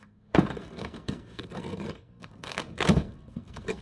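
Cardboard shipping box being torn open and its flaps pulled back: a sudden rip about half a second in, irregular scraping and crinkling of cardboard, and a second sharp rip near three seconds.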